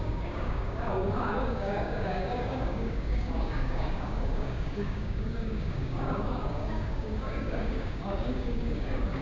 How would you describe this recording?
In the hotel lobby, Binaural recording, Zoom H6+ Soundman OKM II